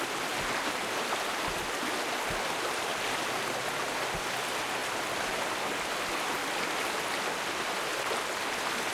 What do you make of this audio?
MISCjdr Stream River Running Water MS Recording
Close up recording of a small stream along a nature hike.
stream, water, nature, field-recording